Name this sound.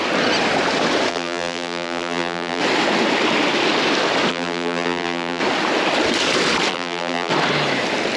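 surf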